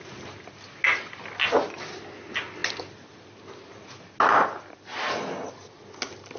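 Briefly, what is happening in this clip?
Utensils clinking and tapping against a glass mixing bowl.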